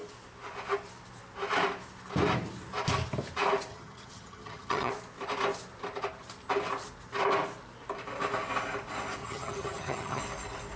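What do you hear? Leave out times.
Upper heating element of an electric water heater being unscrewed from the tank with a 1.5-inch element socket.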